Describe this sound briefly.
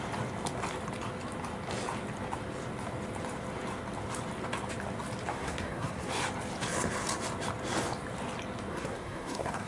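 Welsh corgi eating soft soy pulp (okara) off a plate: wet licking and chewing with many small clicks, and a few sharper clinks of the plate ringing briefly.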